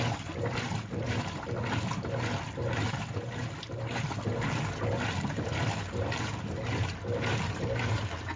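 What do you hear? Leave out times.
Consul 16 kg top-load washing machine agitating its load in rinse water: rhythmic swishing and sloshing of water and clothes with each stroke.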